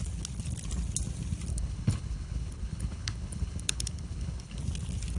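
Split wood logs burning in a fireplace, crackling with frequent sharp snaps and pops over a steady low rumble. The loudest pop comes right at the start, with others about one and three and a half seconds in.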